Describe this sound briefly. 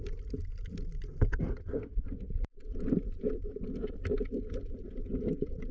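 Muffled underwater rumble and gurgling of water, with scattered clicks.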